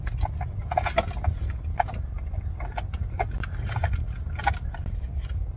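Camping gear being handled and packed up: irregular knocks and clicks over a low steady rumble.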